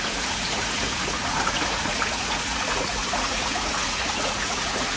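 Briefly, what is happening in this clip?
Streams of water falling from spouts into a koi pond, splashing steadily, with a few sharper splashes now and then.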